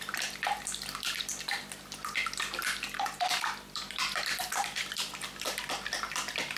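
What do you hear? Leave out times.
Silicone spatula beating a liquid egg-and-cream batter in a glass bowl: steady sloshing of the liquid with many quick, irregular clicks.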